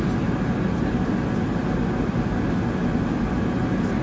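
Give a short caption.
Steady engine and airflow noise of an Airbus A380 in flight, heard from inside the cabin beside the wing, during the approach to landing.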